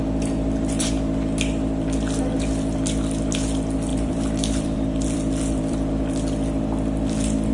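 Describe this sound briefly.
Fingers squishing and mixing rice with curry on a plate, with scattered small wet clicks, over a steady low hum.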